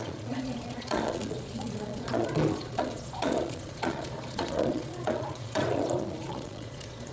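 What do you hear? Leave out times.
Metal spoon stirring shallots and garlic in water in a small frying pan, clicking and scraping against the pan about a dozen times at an irregular pace while the liquid swirls.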